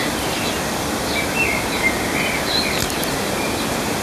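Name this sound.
ambient noise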